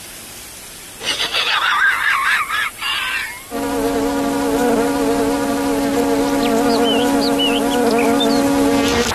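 Ladybug's wings buzzing in flight, a steady insect drone that starts about three and a half seconds in and cuts off just before the end, with a few brief high chirps over it. Before the buzz there are short warbling squeaks.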